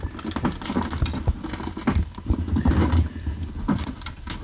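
Needle-nose pliers clicking and scraping on wire nuts and wires inside a ceiling opening, a run of small irregular clicks and scratches while trying to grip and pull the wire nuts out.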